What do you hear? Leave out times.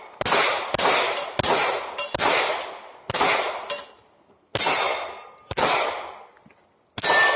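Handgun shots fired in quick succession at steel plate targets, each hit giving a metallic ring that fades.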